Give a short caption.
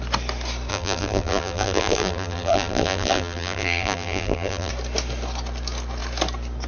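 Cardboard trading-card box being handled and opened by hand.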